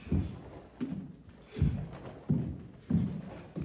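Bare feet stamping and landing on a hardwood floor as two karateka turn and kick, about six dull thuds spaced roughly evenly, under a second apart.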